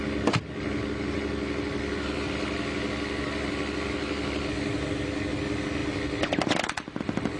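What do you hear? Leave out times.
Automatic machine-gun fire in rapid bursts over the steady drone of a boat engine.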